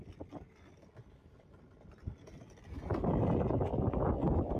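Skateboard wheels rolling on asphalt under a riding dog. The rolling dies away at the start, a few light knocks follow in the quieter stretch, and the loud rolling noise starts again about three seconds in.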